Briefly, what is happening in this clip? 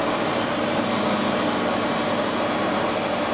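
Kitamura Mycenter 2 CNC vertical machining center running with a steady mechanical whir and several held whining tones.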